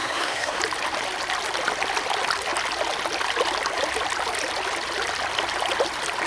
中路坑溪, 埔里鎮桃米里 - sound of water
sound of water
Zoom H2n MS+XY
Nantou County, Taiwan